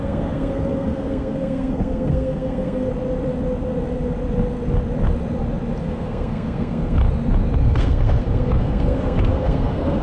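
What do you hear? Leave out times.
Street traffic going by under a steady low rumble.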